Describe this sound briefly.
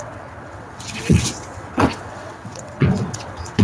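A herd of guinea pigs giving short squealing calls amid scattered knocks and clatter of food and containers being handled.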